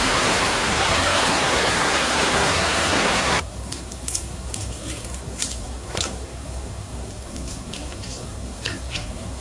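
Steady rain, an even hiss, which cuts off about three seconds in. Then kitchen scissors trimming raw shrimp: a scattering of sharp, crisp snips.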